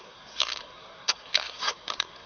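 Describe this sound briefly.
Crunching and chewing of crispy roasted pork skin, bitten close up: a run of sharp crackling crunches.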